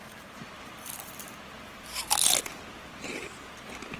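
Crunchy bites into fried finger food, with chewing in between; the loudest crunch comes about halfway through, with softer ones before and after.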